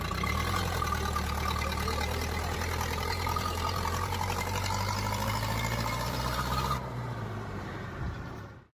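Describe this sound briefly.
Tractor diesel engine running steadily.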